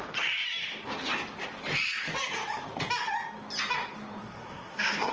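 A baby laughing and squealing in a string of short, high-pitched bursts, with a playing dog's noises mixed among them.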